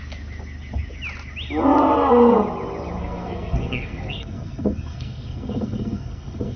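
A Borneo pygmy elephant gives one loud, pitched roaring call about one and a half seconds in, lasting about a second and dropping in pitch at its end. A steady low hum runs underneath, with a few short rising whistles and light splashes around it.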